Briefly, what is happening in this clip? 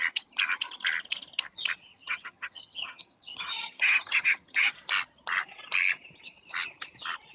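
Mallards calling close by.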